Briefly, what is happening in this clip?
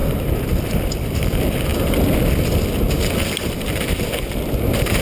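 Wind rush and the rumble of knobby tyres on a dirt trail picked up by a rider-mounted GoPro HD Hero during a fast downhill mountain bike descent, with frequent knocks and rattles from the bike hitting bumps.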